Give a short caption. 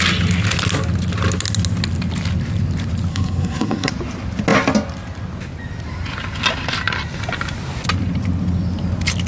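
Hard-boiled eggs handled out of a clay pot of water and set down on a steel plate: scattered clinks, taps and knocks, with a couple of stretches of rustling and crunching.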